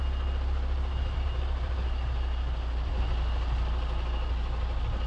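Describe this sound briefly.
Articulated lorry reversing.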